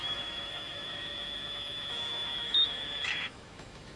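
BaByliss automatic hair curler giving one long, steady, high-pitched beep with its hair strand wound inside, the signal that the curl is done. The beep cuts off about three and a half seconds in, with a short click just before.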